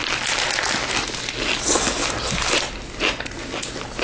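Close-miked eating sounds: paper burger wrappers crinkling as the burgers are bitten into and chewed, with small crackles and mouth clicks. The crinkling is dense for the first three seconds, then thins out.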